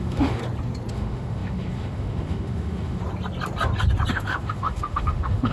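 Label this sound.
chicken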